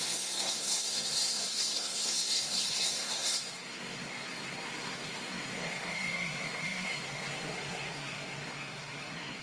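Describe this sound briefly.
Multiquip 20 hp self-propelled walk-behind concrete saw running, its 356 mm diamond blade cutting a wet expansion joint in two-day-old green concrete with a loud, steady hissing grind.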